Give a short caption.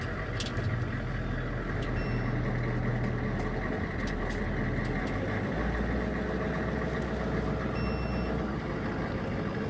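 A vehicle's engine running steadily as it drives over a rough, rubble-strewn road, heard from inside the vehicle, with scattered clicks and rattles.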